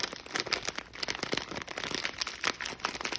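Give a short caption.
A clear plastic bag of crumb topping crinkling as it is squeezed and shaken out over a pie.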